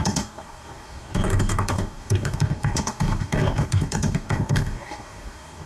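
Typing on a computer keyboard: several quick runs of key clicks with short pauses between them, stopping about five seconds in.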